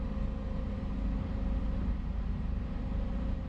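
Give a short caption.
Volvo EC220 excavator's diesel engine running steadily, heard from inside the cab while the machine holds still.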